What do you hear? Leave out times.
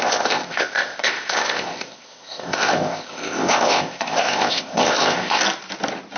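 Plastic toy ambulance rolled back and forth over an egg on a wooden floor: its plastic wheels clatter while the eggshell cracks and crackles under them. The dense clicking comes in several stretches.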